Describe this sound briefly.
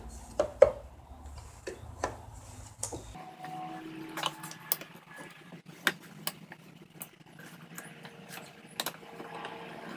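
Scattered light clicks and taps of a hand screwdriver driving screws into the wooden jaw of a sharpening-stone holder and of the stone and wooden parts being handled.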